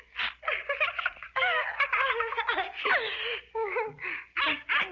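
Two children laughing together in high-pitched runs of giggles with short breaks between them.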